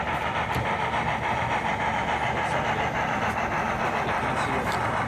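HO-scale model of Strasburg steam locomotive No. 90 running with its onboard sound, a steady rhythmic chuffing over the general hum of a busy hall.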